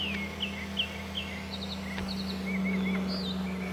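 Songbirds chirping and calling: short repeated chirps and quick downward-sliding notes, with a few looping calls about three seconds in, over a steady low hum.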